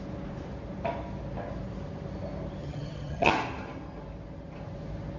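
Ceiling fan's plastic covers being handled and fitted back into place: a couple of light knocks, then one sharp clack about three and a half seconds in, over a faint steady hum.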